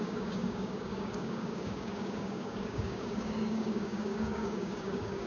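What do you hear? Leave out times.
Honeybee colony buzzing in an opened hive: a steady, even hum from many bees.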